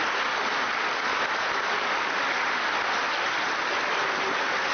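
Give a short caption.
A large audience applauding steadily.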